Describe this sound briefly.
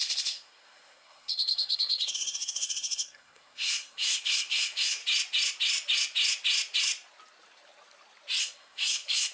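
Recorded songbird calls used for masteran tutoring.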